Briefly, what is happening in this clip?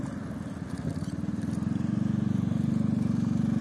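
A motor vehicle engine running close by, its low pulsing sound growing louder.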